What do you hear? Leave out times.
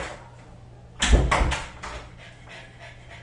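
A sleeping man's loud rasping snore-snorts.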